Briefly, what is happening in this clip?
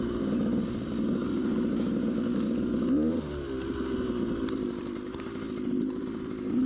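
Dirt bike engine running under way at low speed, rising and falling with the throttle.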